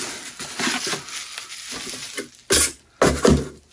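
Handling of a bubble-wrapped package: faint rustling, then two louder bumps and crinkles about three seconds in.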